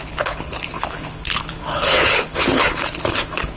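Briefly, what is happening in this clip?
A person eating roast pork knuckle (schweinshaxe) close to the microphone: biting and chewing, with many sharp crunches and clicks.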